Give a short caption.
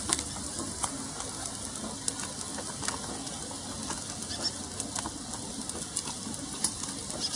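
Meat roasting on a rotisserie spit over gas flames, sizzling with irregular pops and crackles over a steady hiss as fat drips onto the burner.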